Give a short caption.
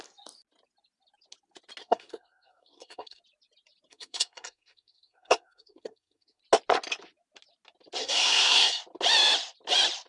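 Corded electric drill boring pilot holes into maçaranduba hardwood, running in short bursts with a wavering whine. Before the drilling there are a few light clicks and knocks of tools being handled on the bench. The drilling comes in two groups.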